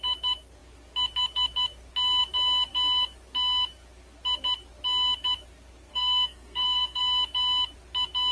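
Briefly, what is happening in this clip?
Arduino Morse code auto keyer sending a typed message as Morse code: a single-pitch beep from a small speaker, keyed on and off in dots and dashes with longer gaps between letters and words.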